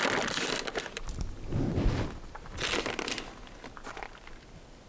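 Plastic food bags crinkling and rustling in irregular bursts as shredded cheese is shaken from its bag into a chip bag for a walking taco.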